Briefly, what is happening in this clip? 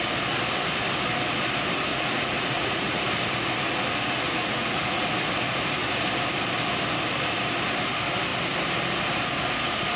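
Compressor-driven borewell drilling rig running steadily under load: a dense, even din of its engine and compressed air, which blows rock dust out of the bore.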